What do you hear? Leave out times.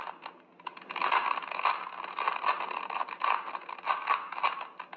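Plastic 3x3 Rubik's Cube being turned quickly by hand: a rapid run of clicks and clacks as its layers snap round.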